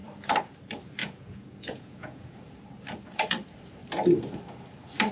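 About ten irregular light clicks and ticks as the radiator drain petcock is handled and turned closed by hand.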